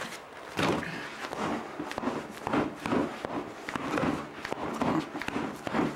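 Boxing gloves punching a training dummy: a run of thuds, roughly two a second and unevenly spaced, starting about half a second in.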